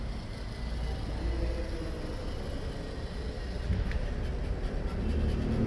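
Small DC gear motors of a toy robot car whirring as it drives across a concrete floor, a steady hum with a low rumble that grows a little louder toward the end.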